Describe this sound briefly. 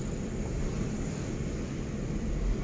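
Car driving along a city road, heard from inside the cabin: steady low road and engine rumble.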